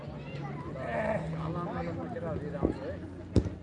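Men's voices talking nearby over a low steady hum, with a single sharp knock about three and a half seconds in.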